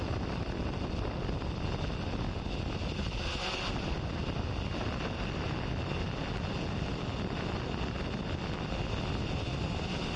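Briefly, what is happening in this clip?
A car driving the course, its running almost buried under steady, loud wind buffeting the microphone.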